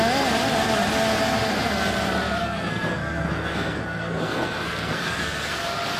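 Electric motor of a Bixler 3 RC plane whining steadily in flight, its pitch sinking slowly about halfway through and rising again.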